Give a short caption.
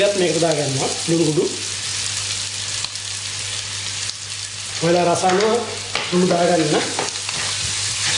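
Sliced onion and green chilli sizzling in oil in a non-stick frying pan while a spatula stirs them, scraping the pan in repeated strokes. A steady low hum runs underneath.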